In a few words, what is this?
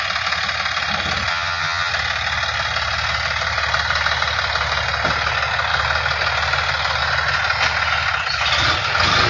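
tractor engine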